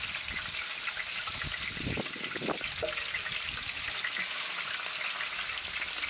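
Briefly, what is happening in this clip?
Whole mutton legs, already cooked in gravy, frying in hot oil in a large metal pot. A steady sizzle runs throughout, with scattered pops and crackles.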